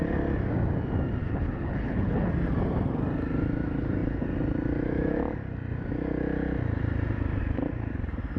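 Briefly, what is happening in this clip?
Honda CRF250L's single-cylinder four-stroke engine running under a working throttle, its pitch rising and falling with speed.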